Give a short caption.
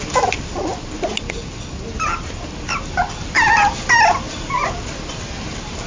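Two-month-old toy poodle puppies whimpering and yipping in quick strings of short, high, bending cries. The cries come in bouts.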